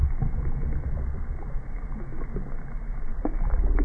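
Low, uneven rumble of wind buffeting the phone's microphone, with small water splashes against the shore rocks.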